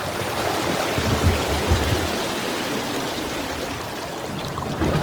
Kalaone Sea Walk, Alofi, Niue - Kalaone Reef